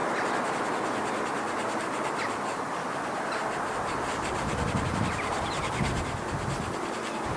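Soft pastel stick scratching and rubbing across paper in repeated strokes, with a low rumble about halfway through.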